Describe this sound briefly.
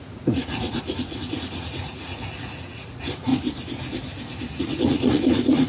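Red coloured pencil scratching on a colouring-book page in quick back-and-forth shading strokes. The strokes come in runs with short pauses between them.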